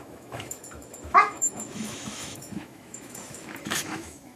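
Corgi puppy giving a short high-pitched cry about one and a half seconds in, with a second sharp sound later, while scuffling and nosing at a rugby ball on carpet.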